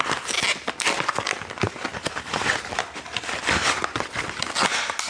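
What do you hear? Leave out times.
Plastic blister packaging on a cardboard card crinkling and crackling as a toy figure is pried and torn out of it: a quick run of sharp crackles.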